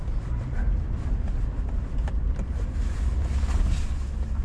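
A 4x4 driving over a rough dirt canyon trail: a steady low rumble of engine and tyres, with a few light knocks from the rough ground.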